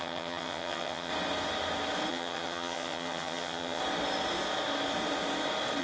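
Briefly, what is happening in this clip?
Steady hum of running electric machinery with several high, unchanging tones, with a few faint clicks.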